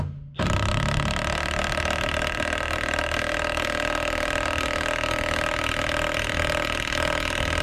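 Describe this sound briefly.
DeWalt DCF899 cordless impact wrench on its highest setting, driving a half-inch by 8-inch lag bolt into a wooden beam. A few short bursts on the trigger come first.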